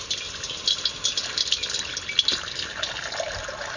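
A steady stream of water pouring into a wok, splashing and gurgling as it lands on the wok's bottom.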